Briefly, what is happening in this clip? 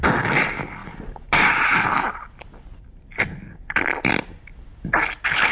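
Crude bodily noises: a string of short, rough, spluttering bursts at irregular intervals.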